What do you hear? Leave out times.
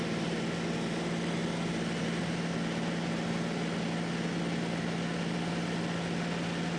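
Floatplane's piston engine and propeller at takeoff power, a loud steady drone with rushing noise, heard from inside the cabin.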